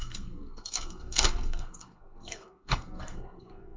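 Foil trading-card pack wrapper being torn open and crinkled by hand: irregular crackling with a few sharp snaps, the sharpest about a second in and again about two and a half seconds in.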